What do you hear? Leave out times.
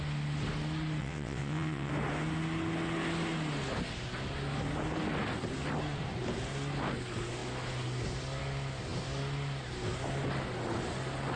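20 hp Evinrude two-stroke outboard running at speed on a small hydroplane, its pitch rising and falling in short swells as the boat skips over chop, over steady spray and water noise with light slaps against the hull.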